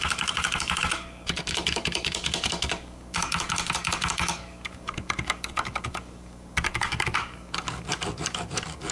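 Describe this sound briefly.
Typing on a Redragon K596 Vishnu tenkeyless mechanical keyboard with Redragon red linear switches.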